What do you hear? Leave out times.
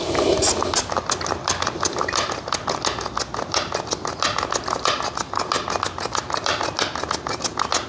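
Hand trigger sprayer on a bottle, squeezed over and over to squirt phosphoric acid rust treatment onto a bare steel frame.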